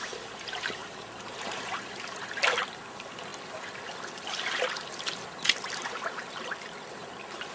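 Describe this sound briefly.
Water lapping and trickling, with a few sharper splashes at irregular moments.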